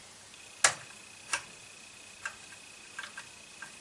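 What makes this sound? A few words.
screwdriver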